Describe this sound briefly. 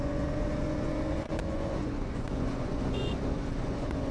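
Bajaj Pulsar NS200's single-cylinder engine running under way, heard from the rider's seat over steady wind and road noise.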